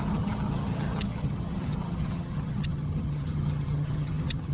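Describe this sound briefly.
Continuous rumble of a bicycle ridden over brick paving, heard from the moving bike.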